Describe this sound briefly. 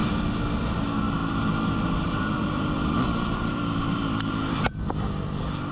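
Dirt bike engine heard on board, wide open and accelerating hard, its note climbing and dropping through several quick upshifts.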